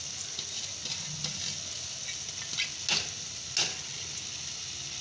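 Summer squash sabzi sizzling softly in a pan on the stove, with a spoon knocking sharply against the pan three times a little past halfway.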